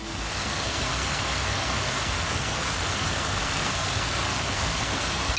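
Steady rushing kitchen noise by the stove, with two short clinks near the end, the second louder.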